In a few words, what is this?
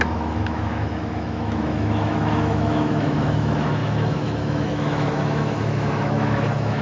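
wire brush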